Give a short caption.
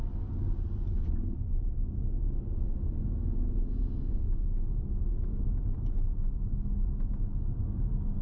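Steady low rumble of a car driving along a highway, heard from inside the cabin: road and engine noise.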